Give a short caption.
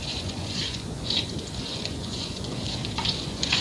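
Julienned ginger frying in a little hot oil: a faint, steady crackle with a few sharper pops, while a spatula stirs it.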